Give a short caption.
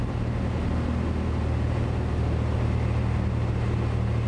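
Single-engine light aircraft's piston engine and propeller running steadily in cruise, a constant low drone with airflow noise, heard from inside the cockpit.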